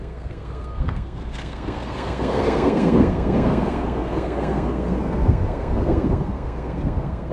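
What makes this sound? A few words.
waves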